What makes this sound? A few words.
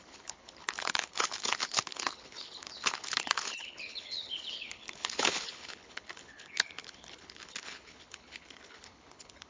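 hatchet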